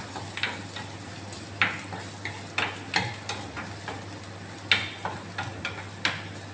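Spatula scraping and knocking against a frying pan as chopped vegetables are stir-fried, in irregular sharp strokes over a faint sizzle. The strokes stop about six and a half seconds in.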